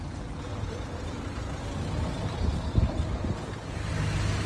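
Low, steady rumble of road and traffic noise heard from a moving open golf cart, with a sharp thump about two and a half seconds in and the noise growing louder near the end.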